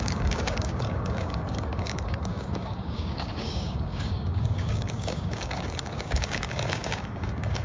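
Steady low rumble of outdoor wind on the phone microphone, with a dense run of small crackles and scuffs over it.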